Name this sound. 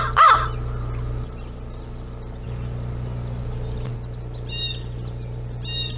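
crow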